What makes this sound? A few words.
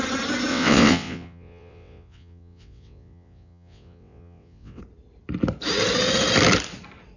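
power driver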